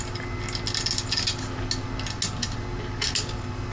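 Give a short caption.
Small clicks and taps of plastic and metal parts handled by hand: an M3 screw and square nut being fitted at the corner of a 3D-printed fan mount.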